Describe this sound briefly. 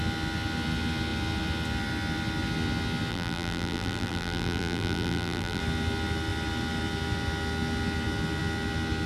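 Cabin noise of a Boeing 737-800 in its climb after takeoff, heard from a seat over the wing: the CFM56-7B turbofan engines give a steady deep rumble with several high, steady whining tones over it.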